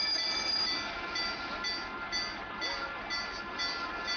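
A bell-like warning signal at a small railway: one longer ring, then short rings repeating about twice a second.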